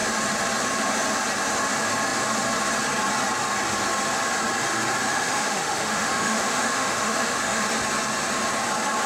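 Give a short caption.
Ex-LMS Stanier Class 5 'Black 5' steam locomotive standing still and hissing steam steadily, with a few steady whistling tones in the hiss.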